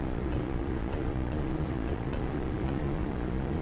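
Chalk writing on a blackboard: a series of light ticks and scratches, heard over a steady background hiss and hum that is the loudest thing throughout.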